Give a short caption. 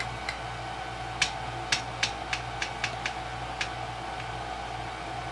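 A 3D printer's heated bed and glass plate click and knock as they are pressed and wiggled, rattling in loose bed mounts.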